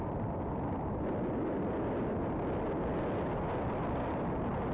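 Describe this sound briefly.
Steady rushing wind and road noise from a motorcycle moving at speed, picked up by its mounted camera's microphone, with no distinct engine note standing out.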